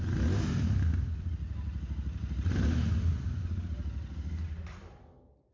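Royal Enfield Continental GT 650's 648 cc parallel-twin exhaust note, idling with two short blips of the throttle, at about half a second and about two and a half seconds in. The sound dies away near the end.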